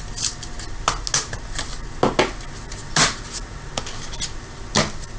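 Trading cards and a clear rigid plastic card holder being handled on a table: a string of scattered clicks and taps, the sharpest a bit over three seconds in.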